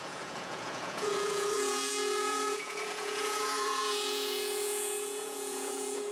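Miniature-railway steam locomotive's whistle blown twice, a short blast then a longer one, over the hiss of escaping steam.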